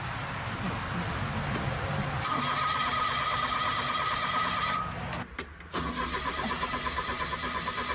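Car starter motor cranking the engine in long tries, a rapid even whirring pulse with a whine, cut off by a short break a little past halfway and then cranking again. The engine does not catch.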